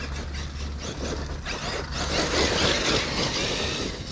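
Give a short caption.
Large 8S brushless electric RC basher truck driving hard across grass, its motor and drivetrain whining steadily as the tyres tear through the turf.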